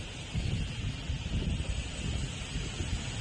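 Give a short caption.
Steady background hiss with low, uneven rumbling, like wind or handling noise on the microphone.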